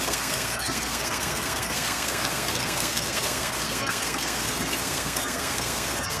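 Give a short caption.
Steady rain falling on leafy shrubs, an even hiss of many small drops striking the wet leaves.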